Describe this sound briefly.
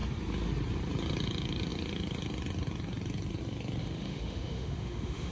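Road traffic driving past close by: motorcycles and cars, a steady mix of engines running and tyre noise.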